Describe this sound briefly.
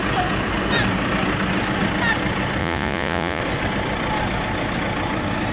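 Farm tractor engine running close by as it tows a parade float, a steady low rumble.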